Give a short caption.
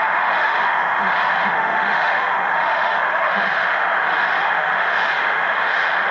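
Stadium crowd cheering loudly and steadily for a touchdown pass, heard over a radio broadcast.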